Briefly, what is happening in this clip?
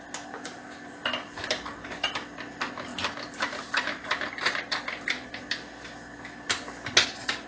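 Scattered light clicks and taps from handling a plastic bottle of cooking oil and a glass measuring cup on a stone countertop, over a faint steady hum.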